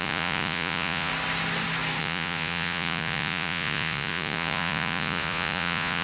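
Engine of the boat pulling a wakesurfer, running at a steady speed with a constant drone, over the hiss of the churning wake.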